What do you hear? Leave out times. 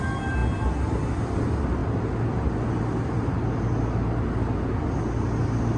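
Odakyu 8000 series commuter train running through a tunnel, heard from inside the driver's cab: a steady rumble of wheels and running gear with a constant low hum.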